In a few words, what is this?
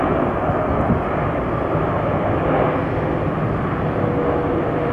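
jet airliner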